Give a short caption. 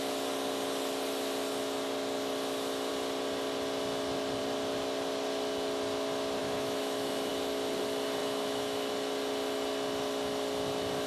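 Pressure washer pump motor running steadily under load, with the hiss of the water jet spraying onto a car's paintwork.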